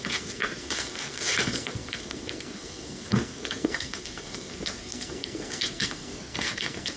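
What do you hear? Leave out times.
A kitten batting a cork around a cluttered tabletop: irregular light taps and knocks of the cork and paws, mixed with brief rustles of paper and plastic.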